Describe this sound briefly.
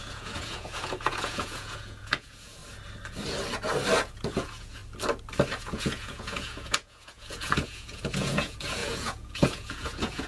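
Scored paper being folded and creased by hand: irregular rustling and rubbing as fingers press down the folds, with scattered sharp crinkles.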